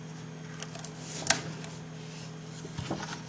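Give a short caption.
Hardcover comic book being opened and its pages handled.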